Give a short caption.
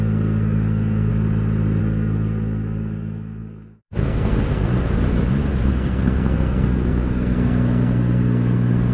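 Motorcycle engine running at a steady cruise.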